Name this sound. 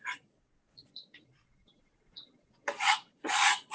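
knife scraping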